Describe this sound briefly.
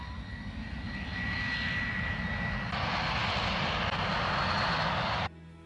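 Shenyang F-6 (MiG-19) jet fighters' twin turbojet engines: a high, steady turbine whine over a roar that swells as the jets run along the runway and take off. The sound changes abruptly several times as the shots cut from one jet pass to the next.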